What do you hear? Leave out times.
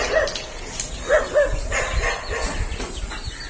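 Animals calling in short, repeated cries, in clusters, with scattered sharp clicks and knocks between them.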